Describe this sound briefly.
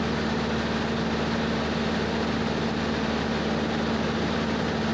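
Cessna 140's four-cylinder engine and propeller running steadily in flight, heard from inside the cabin: a loud, even drone with a strong constant hum that does not change.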